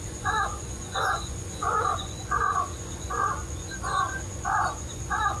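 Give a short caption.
A bird calling.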